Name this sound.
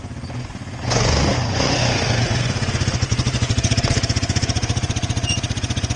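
ATV engine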